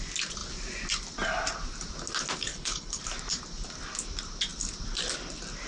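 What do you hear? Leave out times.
Fried acorns being cracked open between the teeth and shelled by hand.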